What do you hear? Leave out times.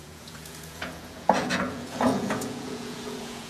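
Steel parts of an offset smoker being handled.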